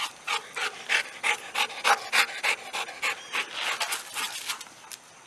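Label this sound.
dog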